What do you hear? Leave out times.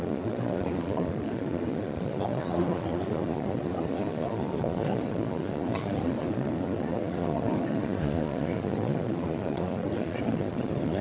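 Steady crowd chatter in a large arena, with a few sharp smacks standing out.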